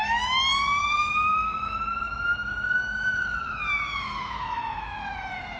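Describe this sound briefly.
Emergency vehicle siren in a slow wail.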